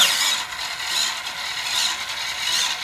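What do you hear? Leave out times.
Small electric motor of an RC landing gear actuator tilting a toy dump truck's bed.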